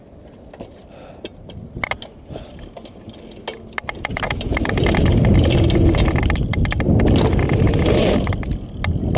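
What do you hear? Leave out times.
Mountain bike rolling at speed on a dirt-jump run-in.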